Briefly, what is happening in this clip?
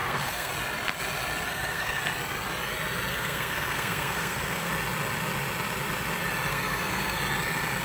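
Handheld butane cartridge torch burning with a steady hissing roar while it heats a copper refrigerant pipe joint on an air-conditioner compressor for brazing.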